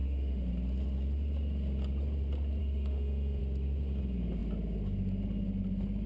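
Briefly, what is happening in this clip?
Jeep engine pulling the vehicle up a steep trail, heard from inside the open-top Jeep. The engine runs steadily.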